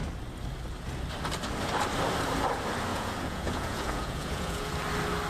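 Suzuki Samurai's small four-cylinder engine running at low speed as the 4x4 crawls through a rocky rut, with rough noise from the tyres working over rock and dirt. A thin steady whine comes in about four and a half seconds in.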